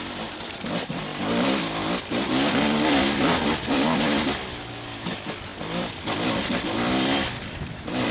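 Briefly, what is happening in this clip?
Dirt bike engine heard from the rider's seat, its pitch rising and falling over and over as the throttle is worked along a rough trail, broken by frequent short knocks.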